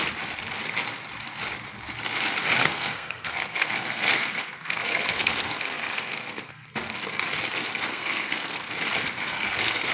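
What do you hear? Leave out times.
Plastic courier mailer bag crinkling and crackling as hands tear it open and rummage through the wrapping inside, an irregular, continuous rustle with many sharp crackles.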